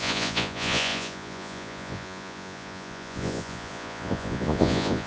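Construction-site noise: a steady mechanical background, with brief louder bursts of hiss and clatter about half a second in and again near the end.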